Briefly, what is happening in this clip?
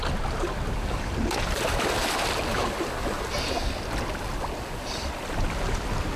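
Outboard motor running on an open wooden fishing boat.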